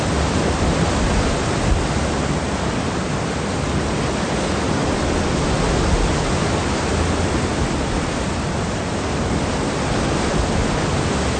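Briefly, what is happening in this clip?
Seawash churned up behind a cross-channel ferry, heard from the stern: a steady rushing of water with a low rumble beneath it, slowly swelling and easing.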